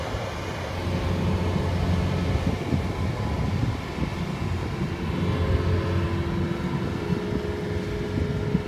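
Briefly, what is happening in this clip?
Kubota rice combine harvester running steadily as it drives on its tracks through a flooded paddy.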